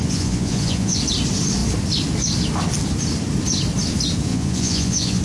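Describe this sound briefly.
Small birds chirping continuously.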